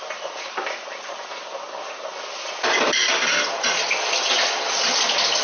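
Clinks of a cup and dishes about three seconds in, then water running from a kitchen tap to fill a cup.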